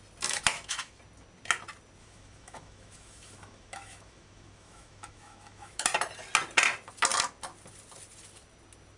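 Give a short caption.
Kitchen knife slicing an onion on a plate.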